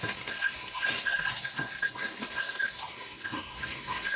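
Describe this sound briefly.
Goats feeding from a rack of leafy fodder: many short rustles and snaps of leaves and twigs being pulled and chewed.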